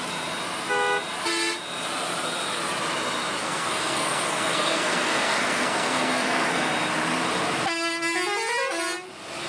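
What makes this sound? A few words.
truck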